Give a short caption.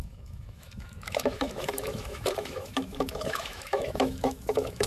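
Soup stirred in a large aluminium stockpot with a wooden-handled utensil.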